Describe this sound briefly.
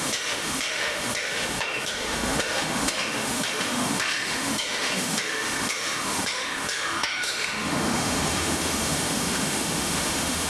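Vegetables and masala sizzling on a large flat iron tava while a steel spatula strikes and scrapes the griddle.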